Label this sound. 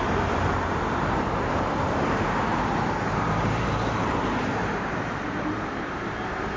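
siren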